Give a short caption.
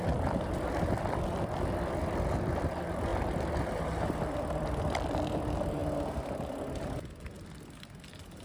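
Wind rushing over the microphone and tyre rumble from a bicycle ridden along a concrete footpath, loud and steady.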